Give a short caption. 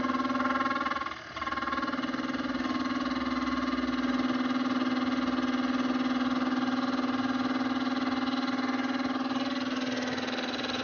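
Small benchtop milling machine running a dovetail cutter through aluminium.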